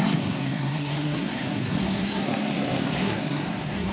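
Racing riding-lawnmower engines running loudly, a steady low engine note with a high thin tone over it in the first second.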